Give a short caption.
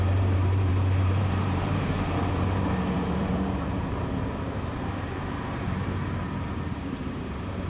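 A large vehicle passing close by.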